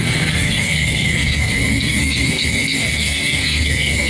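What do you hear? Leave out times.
A night chorus of crickets and other insects trilling steadily at a constant high pitch, with a faint low rumble beneath.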